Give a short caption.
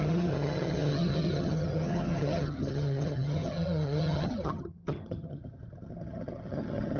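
Onboard sound of a 5-inch FPV quadcopter's brushless motors and propellers, a whirring whine whose pitch rises and falls with the throttle.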